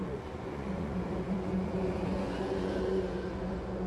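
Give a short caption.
Honeybees buzzing in a steady, loud hum as a dense cloud of them flies around opened hives.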